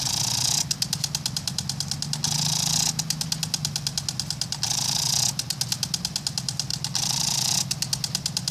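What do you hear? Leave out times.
Melnor lawn sprinkler spraying water.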